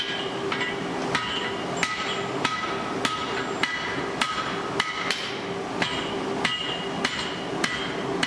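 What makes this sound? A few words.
forging hammer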